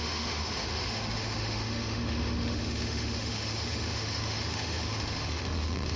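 Electric guitar run through a chain of effects pedals, fuzz included, giving a loud, dense wall of fuzzed noise over a steady low drone.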